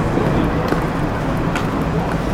Hradec Králové, Czech Republic - Summer City Night Walking